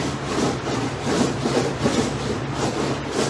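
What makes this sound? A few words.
paint rubbing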